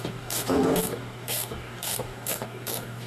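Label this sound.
ratchet wrench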